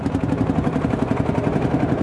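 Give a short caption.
Vintage Marshall tractors' single-cylinder two-stroke diesel engines running, a steady rapid thumping beat throughout.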